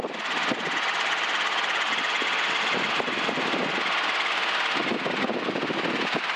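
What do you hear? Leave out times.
Steady engine and rotor noise of a small Robinson helicopter in cruise flight, heard from inside the cockpit.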